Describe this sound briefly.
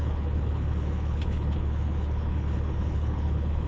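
Semi truck's diesel engine running while under way, with heavy road and wind noise.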